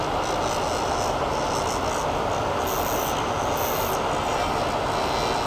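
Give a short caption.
Lathe running steadily with a resin and aluminum-honeycomb pen blank spinning between centers.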